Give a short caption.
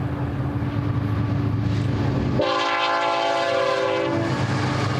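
BNSF GE ET44C4 diesel locomotives running past under power.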